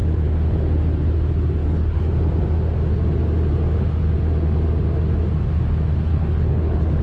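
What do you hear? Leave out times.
Steady, loud drone of a twin-turboprop jump plane in flight, with wind rushing past the open jump door and buffeting the microphone.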